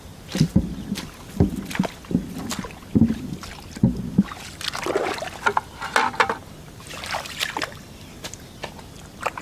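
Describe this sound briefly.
Muddy water sloshing and splashing as a hoe digs into a flooded paddy ditch and mud is scooped out by hand.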